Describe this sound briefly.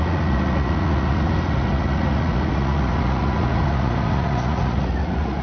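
A diesel railcar heard from inside the cabin while under way: a steady engine drone over the running noise of the wheels on the rails.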